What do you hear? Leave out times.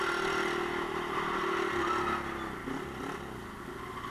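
Romet Ogar Caffe 125's small single-cylinder four-stroke engine pulling the bike through traffic. It revs up in rising runs several times, dropping sharply at the gear changes after them, and runs steadily at part throttle in between.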